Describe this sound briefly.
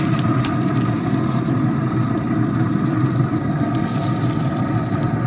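RecTec pellet grill's combustion fan running, a steady hum made up of several held tones.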